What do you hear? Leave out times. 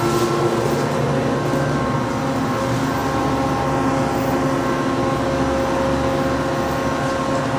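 The 1992 Matsuura MC-1000V7DC twin-spindle CNC vertical machining center running under power, giving a steady mechanical hum made of several steady tones.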